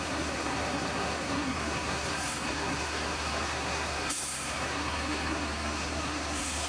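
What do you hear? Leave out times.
Heavy grapple truck's engine running steadily.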